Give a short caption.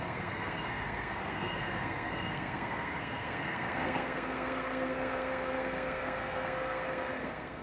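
Bus engines running at a bus terminal.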